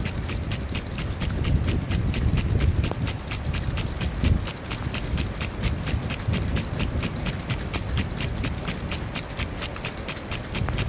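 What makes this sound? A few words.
clicking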